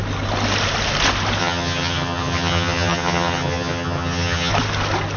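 Evinrude outboard motor idling with a steady low hum, while water splashes and sloshes against the boat's hull.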